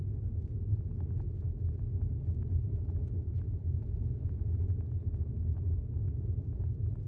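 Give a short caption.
Steady low rumble of a car driving on a wet dirt road, heard from inside the cabin: tyre and engine noise, with a couple of faint ticks.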